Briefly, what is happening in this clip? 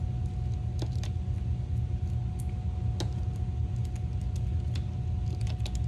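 Hand tools and metal parts being handled: scattered light clicks and clinks.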